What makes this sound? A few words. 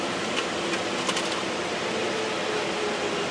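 fiberglass work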